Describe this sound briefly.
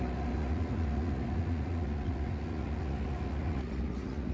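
Vehicle engine and road noise heard from inside the cab while driving on a highway.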